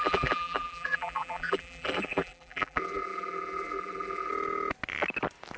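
Vintage telephone exchange sounds from old Panel, Step and Crossbar central offices. A held tone comes first, then a quick run of short signalling beeps, clicks and switching rasps, and then a steady, slightly pulsing tone about two seconds long.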